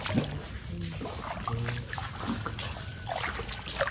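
Footsteps wading through shallow water over mud: irregular small splashes and sloshes.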